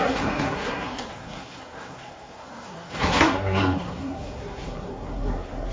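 Old elevator's car doors sliding shut about three seconds in, after a car button is pressed, followed by a steady low hum as the geared traction machine starts the car moving.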